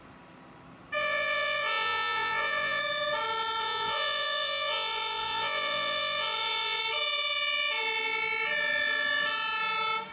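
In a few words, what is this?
fire engine siren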